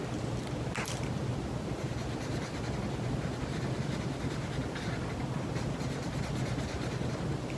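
Felt-tip marker colouring on paper: faint, quick scratchy strokes in a quiet room. A sharp double click about half a second in.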